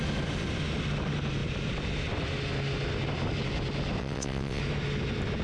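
Motorcycle engine running steadily at an even speed, with a broad rushing noise over it. A tiny click about four seconds in.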